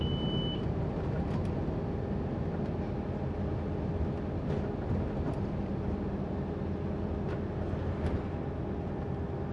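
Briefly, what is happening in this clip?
Scania OmniCity single-decker bus heard from inside its passenger cabin, its five-cylinder diesel engine running steadily as it drives along.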